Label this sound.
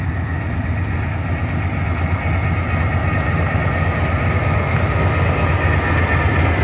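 truck engine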